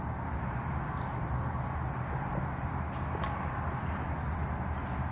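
Evening insects chirping: a steady high-pitched buzz with a second chirp pulsing about three times a second, over a steady low background rumble. A couple of faint clicks are heard.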